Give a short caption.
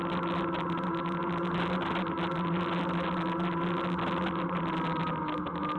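Segway's electric drive whining steadily while it rolls along at a constant speed, over a rough rumble of wind and wheel noise.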